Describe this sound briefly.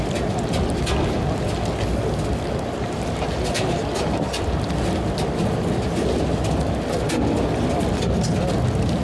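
Steady low rumble of a boat under way, mixed with wind on the microphone.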